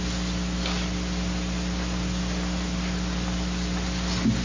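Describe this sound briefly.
Steady electrical hum from the sound system.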